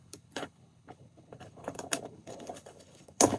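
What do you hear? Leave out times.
Tissue-paper stuffing and plastic wrapping being pulled out of a leather handbag and handled: intermittent rustling and crinkling with small clicks.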